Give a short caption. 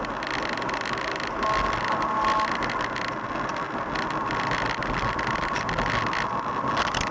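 A car driving on an open road, heard from inside the cabin: steady engine and tyre noise with a constant faint whine.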